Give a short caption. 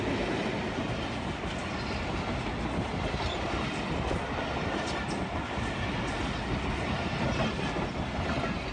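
Diesel-hauled passenger express, an HGMU-30R locomotive and its coaches, passing close by at speed: a loud rush of wheels on rail with clickety-clack over the rail joints.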